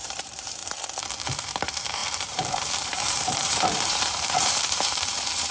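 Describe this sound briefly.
Dried anchovies (dilis) frying in a pot: a steady sizzle with a few sharp clicks.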